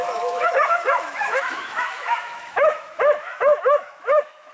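A pack of hunting dogs barking and yelping, several voices overlapping at first, then a run of about five loud, sharp barks near the end.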